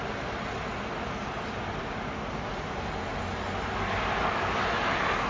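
Jet engine noise of an Airbus A310 on approach to land, heard from the ground: a steady noise that swells louder about four seconds in as the airliner comes closer.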